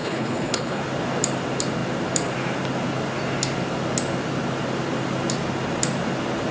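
Computer mouse clicking about a dozen times at an irregular pace, over a faint steady hum.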